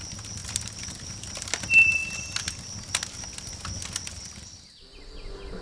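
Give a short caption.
Wood campfire crackling with many sharp pops, over a faint steady high whine.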